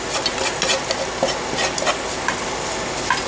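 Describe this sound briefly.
Wooden chopsticks scraping and tapping against a tilted nonstick frying pan with irregular clicks as fried garlic is pushed out into a metal strainer. Under them runs a steady sizzling hiss of the hot frying oil.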